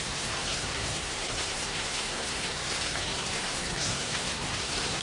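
Soft, steady rain with small drops ticking here and there, a rain background ambience.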